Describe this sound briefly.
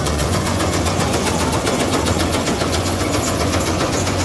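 NSG 930 combine harvester running steadily while harvesting, its diesel engine making a low drone with a fast, even clatter from the cutting and threshing machinery over it.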